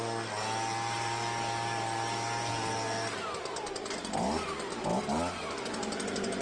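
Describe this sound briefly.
Handheld gas leaf blower running at steady high throttle.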